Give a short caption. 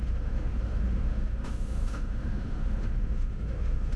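Double-decker bus driving along a city road, heard from its upper deck: a steady, loud low rumble of engine and road.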